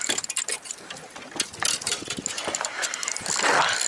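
Fishing reel clicking rapidly as line is worked against a hooked sea bass, with a short rush of noise about three and a half seconds in.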